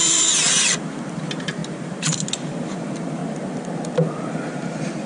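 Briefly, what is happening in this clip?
Cordless drill-driver driving screws through metal strap brackets into a plywood form.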